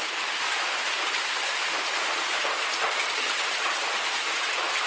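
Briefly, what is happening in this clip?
Hail and heavy rain pelting the pavement and roofs: a loud, steady hiss with many sharp clicks of hailstones striking.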